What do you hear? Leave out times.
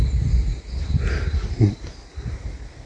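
Low, uneven rumbling of wind and handling noise on a handheld camera's microphone.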